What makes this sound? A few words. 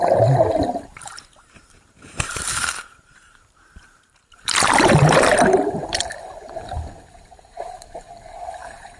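water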